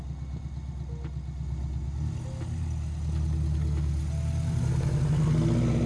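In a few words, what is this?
car engine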